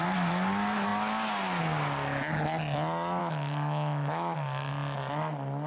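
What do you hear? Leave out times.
Rally cars driven hard on a gravel slalom one after another, engines revving up and falling off again and again through the turns, with tyres skidding on loose gravel.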